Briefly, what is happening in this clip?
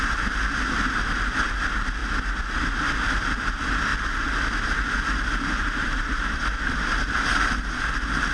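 Steady wind and road noise of riding a bicycle: an even rushing with a deep low rumble that neither rises nor falls.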